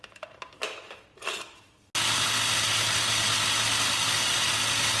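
A few clicks and knocks as a glass jar is fitted onto a mixer grinder base. About one and a half seconds in, the mixer grinder's motor starts abruptly and runs loud and steady, dry-grinding grated coconut.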